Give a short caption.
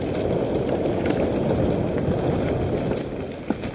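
Mountain bike rolling over a rocky dirt trail: a steady rumble of tyres on dirt and stones.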